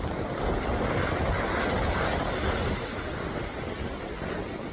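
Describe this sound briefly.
Ocean surf breaking and washing up the beach: a loud, continuous rushing rumble that swells and eases as waves break.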